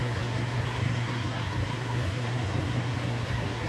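Steady low hum with a faint even hiss from an electric fan running in a small room.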